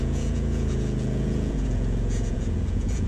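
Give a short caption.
Polaris RZR Turbo S's turbocharged twin-cylinder engine, heard from the cab, revving up and down as the UTV crawls a rutted dirt trail.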